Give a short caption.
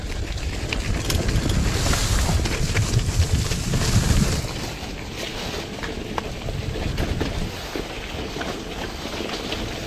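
Wind buffeting the microphone and rolling trail noise from a bike being ridden on dirt, with scattered clicks and rattles.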